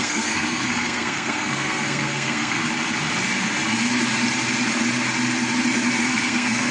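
Countertop blender motor running at high speed, blending a tahini and yogurt dressing in its jar. A steady, loud whirring whose pitch rises and strengthens about halfway through.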